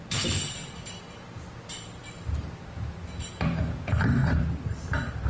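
Handheld microphone being handled and knocked against a mic stand, heard through the PA: a brief rustle near the start, then a run of low thumps and clicks, the loudest a little after four seconds in.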